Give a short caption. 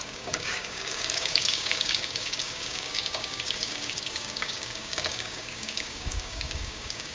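Shami patties of ground meat and chickpea sizzling and crackling as they fry in a pan.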